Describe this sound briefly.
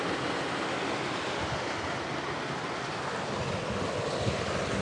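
Steady rushing water of a hill stream (burn).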